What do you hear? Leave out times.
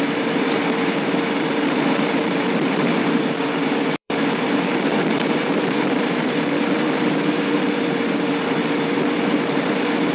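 Vehicle cruising at a steady highway speed, heard from inside the cabin: a constant engine hum over road and tyre noise.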